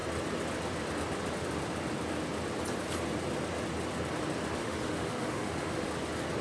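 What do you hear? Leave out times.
TIG welding machine running with a steady electrical hum and fan whir, with a few light clicks.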